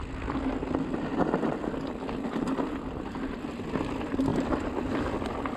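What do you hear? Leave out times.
Mountain bike riding over rough trail: tyres rolling on dirt and stones, with many short knocks and rattles from the bike over bumps and a steady buzz. Wind is on the microphone.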